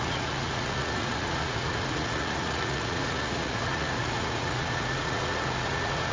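2007 Acura TSX's 2.4-litre four-cylinder engine idling steadily when warmed up, breathing through an Injen cold air intake, heard from behind the car at the exhaust tips.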